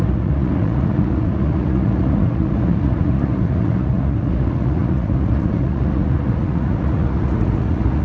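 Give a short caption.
Boeing 787 landing rollout on a wet runway heard from the cabin: a loud, steady rumble of the engines in reverse thrust together with the wheels on the runway.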